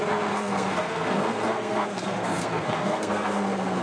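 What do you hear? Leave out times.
Volkswagen Golf II GTI 16V's four-cylinder engine heard from inside the cabin at rally pace.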